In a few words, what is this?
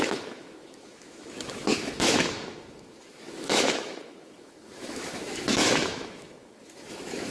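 fireworks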